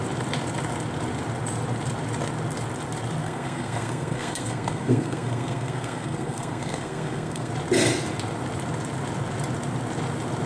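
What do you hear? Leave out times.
Food frying in a pan, a steady soft sizzle with scattered small pops and crackles.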